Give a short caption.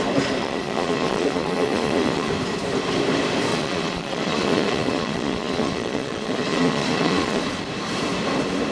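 Regional passenger train running slowly over station pointwork, heard from an open carriage window: a steady rolling rumble with wheels clattering over rail joints and switches, and a faint steady whine.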